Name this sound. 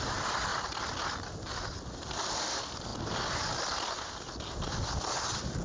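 skis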